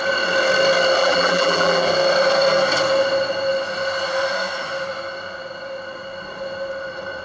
Kottbusser Tor, Kreuzberg, Berlin - railing, metal structures, contact
waves of sound heard through contact mics attached to metal structures at Kottbusser Tor, berlin, a vibrating place anyway
(Sony PCM D50, DIY contact mics)
11 June 2016, ~17:00